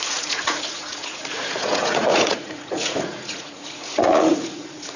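Water splashing and trickling over a faint steady hum, with a short loud sound about four seconds in.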